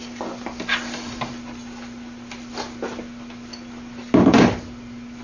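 Kitchen handling noise: a steady low hum with a few faint clicks and taps, then one short, loud clatter about four and a half seconds in.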